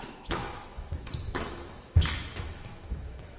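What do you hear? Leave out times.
Squash rally.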